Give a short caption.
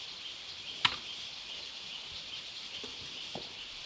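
Steady high chirring of insects.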